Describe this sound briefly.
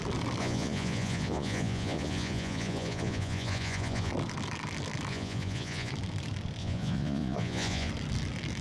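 Road traffic noise: a steady low rumble of engines and tyres from cars, motorcycles and tricycles close by, with wind and road noise from riding among them.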